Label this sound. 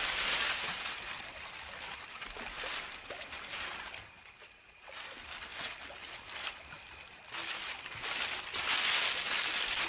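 water lapping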